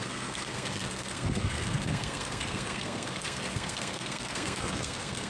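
Heavy rain falling steadily on a wet street, with two low thumps about a second and a half to one and a half seconds in.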